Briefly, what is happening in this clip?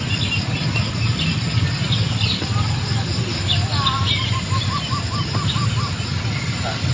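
Rural field ambience.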